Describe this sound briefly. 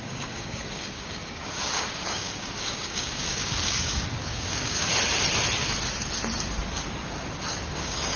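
Garden hose spray nozzle hissing as a fine jet of water sprays out and spatters on the grass and on a dog.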